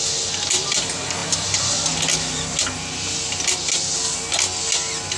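Gear shift pedal of a Honda semi-automatic motorcycle worked by foot, the gearbox clicking through the gears with about nine sharp clicks, mostly in close pairs, over a steady hum. This is a test of the shift feel after a clutch adjustment.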